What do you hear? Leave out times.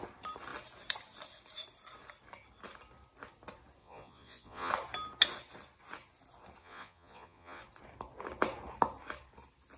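Close-up chewing and crunching of a crunchy white food eaten by the spoonful, with mouth smacking.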